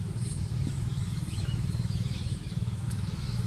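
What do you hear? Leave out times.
Background ambience: small birds chirping over a steady low hum.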